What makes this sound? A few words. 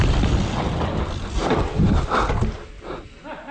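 mountain bike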